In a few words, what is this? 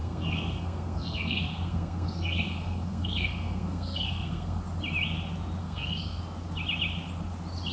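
bird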